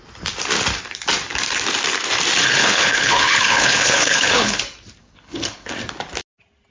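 Clear plastic bag of Lego bricks crinkling as it is shaken and tipped out, the small plastic bricks clattering onto a table. It stops about five seconds in.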